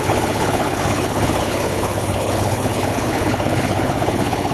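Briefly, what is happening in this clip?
Mini combine harvester running steadily as it cuts and threshes ripe rice: a loud, constant engine drone mixed with the clatter of its cutter and threshing drum.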